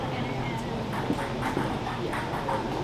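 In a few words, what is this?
crowd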